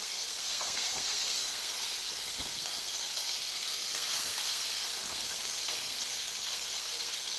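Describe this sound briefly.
Food sizzling steadily as it fries in oil in a frying pan on a portable gas stove, with a few knocks and scrapes of a spatula against the pan.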